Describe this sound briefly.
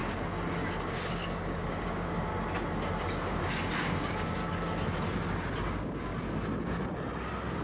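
Slow-moving freight train of tank cars hauled by an Angelina & Neches River Railroad diesel locomotive: a steady low engine hum.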